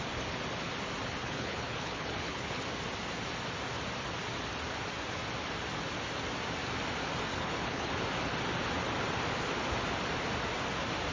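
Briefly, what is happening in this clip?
Heavy rain pouring steadily on trees and foliage during a storm, an even hiss.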